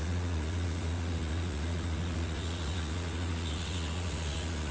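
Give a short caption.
Steady low rumble of a diesel train running on without change.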